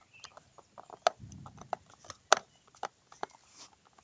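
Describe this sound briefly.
A dog biting and chewing on a wooden stick held in a hand: scattered sharp clicks and cracks of teeth on wood.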